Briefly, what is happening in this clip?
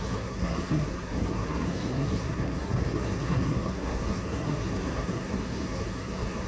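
Steady rushing outdoor ambience with no distinct events: an even hiss of wind and moving water, the same loudness throughout.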